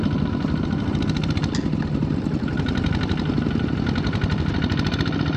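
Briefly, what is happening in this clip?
Single-cylinder diesel engines of two-wheel walking tractors, Kubota ZT155 type, running under load with a knocking chug as they drag trailers through mud.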